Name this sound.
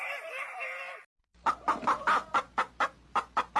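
chicken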